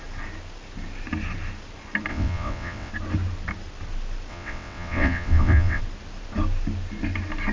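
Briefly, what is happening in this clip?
Scattered small clicks, creaks and rustles of a hunter shifting in a tree stand with a compound bow and camo clothing close to the microphone.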